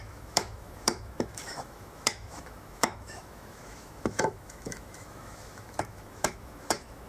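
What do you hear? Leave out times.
Hatchet chopping into an upright green cherry plum log on a chopping block, hewing a spoon blank.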